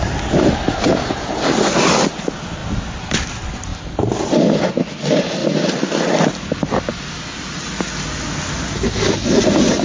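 Snow shovels scraping and pushing snow along a sidewalk in a few long strokes a few seconds apart, with sharp clicks of the blades on the pavement.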